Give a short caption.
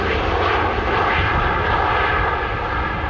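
Airliner engines running loud as a plane passes.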